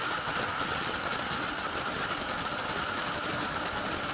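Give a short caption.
Military jet's engines running at high power with a steady rushing noise as the aircraft rolls down the runway, heard from a camera mounted under the fuselage.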